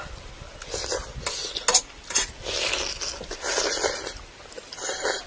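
People slurping and chewing instant noodles in broth: a run of short, wet slurps one after another, with a single sharp click about two seconds in.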